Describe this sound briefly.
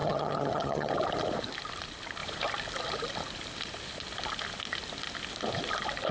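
Underwater sound picked up by a submerged camera moving through shallow sea water.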